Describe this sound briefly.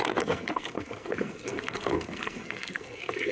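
Muffled, irregular splashing and bubbling of snorkellers swimming, picked up by a camera held underwater, with scattered sharp knocks and clicks.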